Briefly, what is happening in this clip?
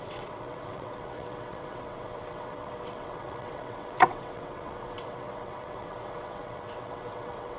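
Gas stove burner running at medium heat, a steady hiss under a pan of melting butter, with a steady hum.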